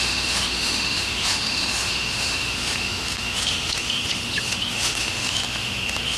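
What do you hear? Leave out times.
Woodland ambience: a steady high-pitched chirring drone.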